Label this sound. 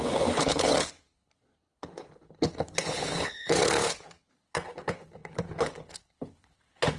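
impact driver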